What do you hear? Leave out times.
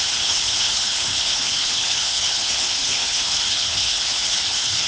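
Man-made waterfall: sheets of water pouring steadily over the ledges of a tall water wall and splashing into the pool below, an even, unbroken rush of falling water.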